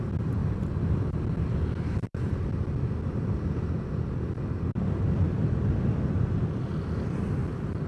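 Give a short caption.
Steady low rumble of a vehicle travelling along a road: engine and tyre noise.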